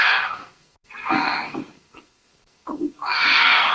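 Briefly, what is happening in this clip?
Audible breathing paced with yoga side bends.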